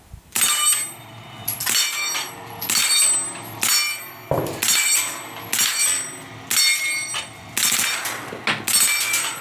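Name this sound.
submachine gun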